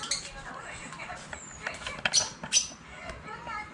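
Indistinct voices in the background, with a few sharp clicks and taps. The loudest clicks come a little past two seconds in.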